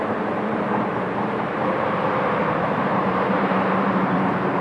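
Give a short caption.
Steady vehicle noise with a low hum.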